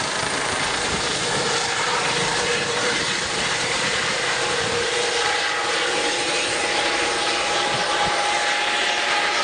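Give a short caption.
Eurocopter EC 135 twin-turbine police helicopter with a shrouded Fenestron tail rotor, running at flight power as it lifts off from the grass, hovers and climbs away. It makes a loud, steady turbine whine over the rotor noise throughout.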